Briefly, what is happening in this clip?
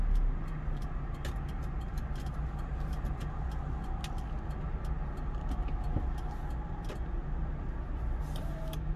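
Car interior driving noise at expressway speed: a steady low engine and road hum under tyre rumble.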